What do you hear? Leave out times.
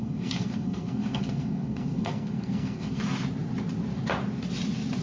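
Paper planner pages being flipped and handled, with scattered soft rustles and short clicks.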